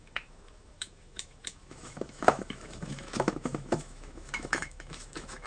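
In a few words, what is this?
handling noise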